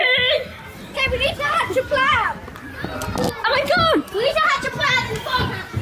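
Children's high voices calling out in play, rising and falling in pitch, with two sharp knocks a little past the middle.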